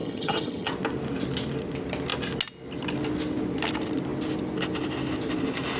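Hands kneading and pulling a lump of fluffy glitter slime in a plastic bowl, working the glitter through it: faint scattered squishes and small sticky clicks, with one sharp click about two and a half seconds in.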